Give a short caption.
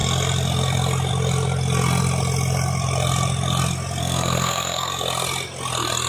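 Swaraj 735 FE tractor's three-cylinder diesel engine running under load as it hauls a fully loaded trolley of soil, a steady low drone.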